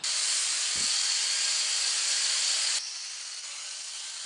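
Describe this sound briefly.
Angle grinder cutting into a concrete slab, finishing the corners of the circular-saw cuts: a harsh, even grinding hiss.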